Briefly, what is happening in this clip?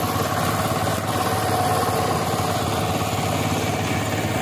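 VST Shakti 130 DI power tiller's horizontal single-cylinder diesel engine running steadily under load as its rotary tiller churns the soil.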